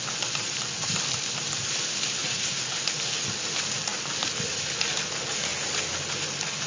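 Coarsely pounded garlic frying in hot oil in a wok, a steady sizzle, while a slotted spatula stirs it with faint scraping ticks. The garlic is being fried until golden and crisp.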